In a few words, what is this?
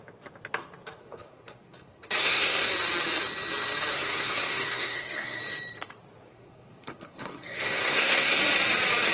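cordless drill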